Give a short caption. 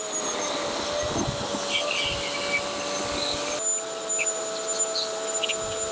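Bosch electric chainsaw running at speed with its chain cutting into dry deadwood.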